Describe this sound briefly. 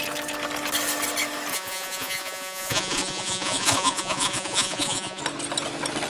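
A 220LC crawler excavator's diesel engine running steadily, with the continuous clatter of its steel track links as it crawls over a rubber speed bump. The engine tone shifts abruptly a few times.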